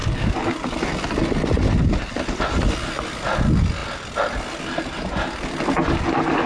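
Mountain bike being ridden on a trail: tyre noise with irregular knocks and thuds from the bike.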